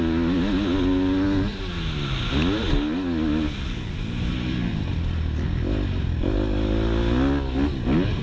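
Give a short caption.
Motocross dirt bike engine, heard from the rider's helmet, revving hard as it accelerates, its pitch climbing and dropping back again and again through the lap.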